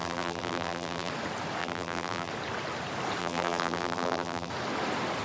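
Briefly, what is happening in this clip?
Ocean surf: waves washing in a continuous steady rush of water, swelling and easing gently, with a few brief sharper spikes of spray.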